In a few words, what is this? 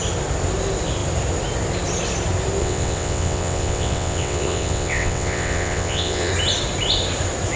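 birds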